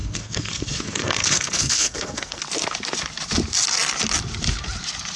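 Sheet of paper crinkling and tearing as a goat grabs it in its mouth and chews at it, in irregular flurries that cut off suddenly near the end.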